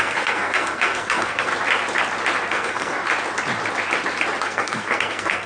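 Audience applauding, many hands clapping steadily, thinning slightly near the end.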